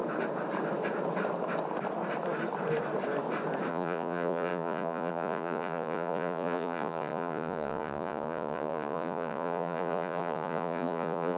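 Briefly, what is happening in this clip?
Gauge 1 model train coaches rolling past on garden track: a steady rolling rumble with rapid, even clicking from the wheels over the rail joints.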